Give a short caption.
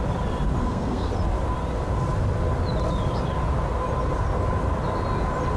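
Boeing 777-300ER's GE90 engines climbing out after take-off, heard as a steady low rumble with a steady whine. A few small birds chirp briefly over it.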